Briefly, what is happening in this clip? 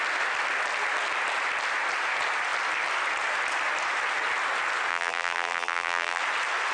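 Audience applauding: steady, unbroken clapping from many people that keeps up at an even level throughout.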